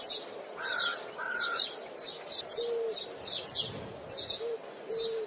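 Birdsong: short chirps repeated in quick clusters about twice a second. Two held whistles come a little over half a second in, and a few short low notes come later.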